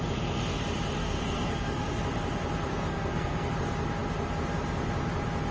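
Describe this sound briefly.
Sri Lanka Railways Class M6 diesel-electric locomotive running steadily, with a constant tone over its engine note.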